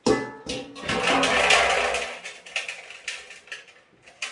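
Household objects being handled: sharp knocks and clatter, with a louder noisy stretch of about a second and a half in the first half.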